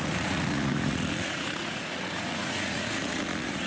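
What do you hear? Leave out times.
Sport quad bike engines revving up and down over and over, the pitch rising and falling, as the quads spin donuts on soft ground.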